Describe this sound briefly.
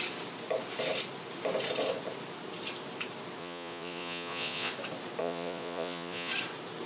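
Scissors snipping through t-shirt fabric along the sleeve seam, cutting the sleeve off: faint, irregular snips, some in quick runs.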